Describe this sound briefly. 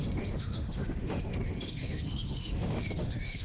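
Several caged songbirds singing at once, a dense, overlapping stream of quick chirps and whistles, over a loud continuous low rumble.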